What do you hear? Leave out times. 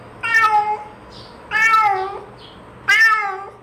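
Domestic cat meowing over and over.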